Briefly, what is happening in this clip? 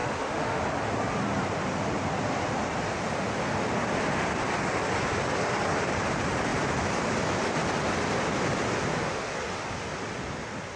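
Ocean surf breaking and washing up a sandy beach.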